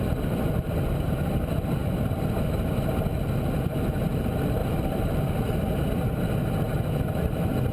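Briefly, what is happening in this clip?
Steady wind rumble buffeting a handlebar-mounted action camera's microphone on a bicycle descending at close to 50 mph, with tyre road noise mixed in. It stays loud and unbroken throughout.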